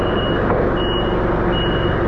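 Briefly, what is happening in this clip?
Forklift engine running steadily.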